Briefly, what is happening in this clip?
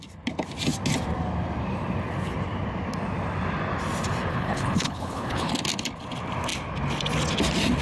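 Hands working a corrugated plastic wiring-harness conduit into place, with repeated clicks and rustles of plastic.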